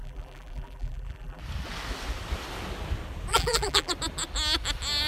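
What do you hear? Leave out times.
Wind buffeting the microphone over waves washing against shoreline rocks.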